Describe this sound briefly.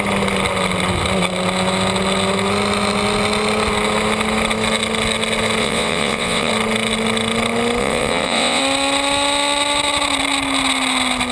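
Sport bike's engine running on track, heard from the onboard camera with strong wind noise.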